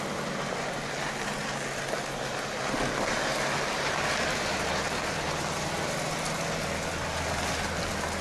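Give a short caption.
BMW X3 SUV driving slowly over a gravel forest track.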